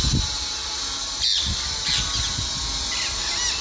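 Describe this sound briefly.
Outdoor ambience: a few short, high bird chirps scattered over a steady low rumble.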